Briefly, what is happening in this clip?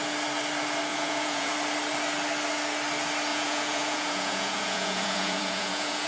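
1325 CNC router's spindle running while its bit engraves lettering into a board: a loud, steady whirring hiss.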